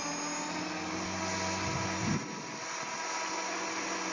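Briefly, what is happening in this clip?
ALZRC Devil 380 FAST electric RC helicopter in flight: the high whine of its motor and spinning main and tail rotors, its pitch sliding down and up as the helicopter flies past and manoeuvres.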